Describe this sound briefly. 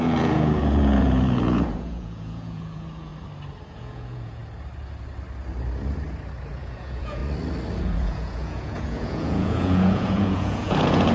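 Parade trucks with heavy diesel engines driving slowly past one after another, a steady low rumble.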